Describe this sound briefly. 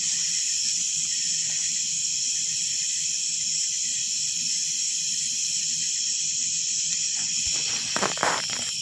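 Steady chorus of crickets and other night insects, a continuous high-pitched trilling on several pitches.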